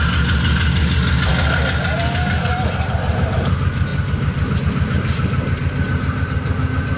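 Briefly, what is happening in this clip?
GE Dash 8 diesel locomotives passing at close range.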